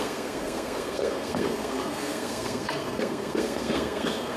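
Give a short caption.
Classroom room tone.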